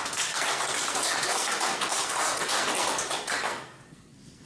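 A small group of people applauding, a dense patter of claps that stops about three and a half seconds in.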